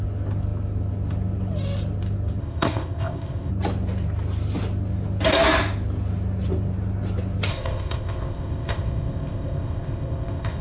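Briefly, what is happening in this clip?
Cake-making utensils and bakeware knocking and clattering: a few scattered knocks.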